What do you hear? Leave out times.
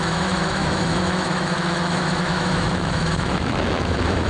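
Radio-controlled plane's motor and propeller running, heard from the onboard camera, its pitch rising and falling several times as the throttle changes, with wind rushing past.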